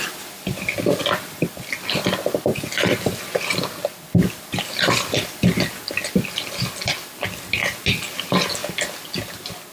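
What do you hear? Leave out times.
Spatula folding blueberries into thick almond-flour batter in a mixing bowl: irregular soft squelching and scraping strokes.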